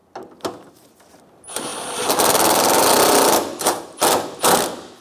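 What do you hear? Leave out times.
Cordless impact driver with a 10 mm socket running down the headlight's mounting bolts: a couple of light clicks.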